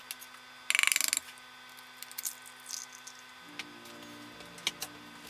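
An egg being cracked into a plastic blender jar: a short crackling crunch of shell about a second in, followed by a few faint clicks.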